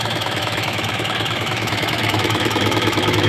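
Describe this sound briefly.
Isuzu 4HL1 four-cylinder diesel engine idling steadily and evenly.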